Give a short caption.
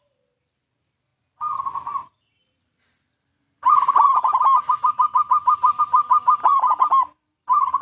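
Zebra dove (perkutut) cooing.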